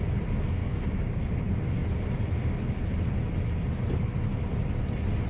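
John Deere combine harvester running while cutting beans, heard from inside the cab: a steady low drone of engine and machinery with a faint even hum above it.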